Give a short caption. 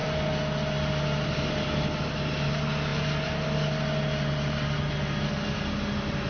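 Forage harvester chopping maize alongside a Vredo self-propelled silage trailer, their heavy diesel engines running in a steady drone with a steady high whine over it.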